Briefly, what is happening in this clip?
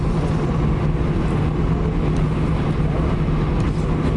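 Airbus A320 engines and cabin heard from a window seat while the airliner taxis: a steady drone with a low hum.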